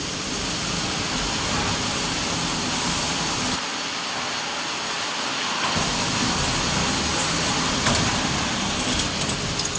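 Electric target carrier on a shooting-range lane running, its motor whirring steadily as it draws the paper target back to the bench, with a few clicks near the end as it arrives.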